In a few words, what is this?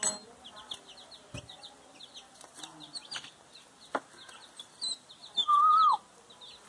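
whistling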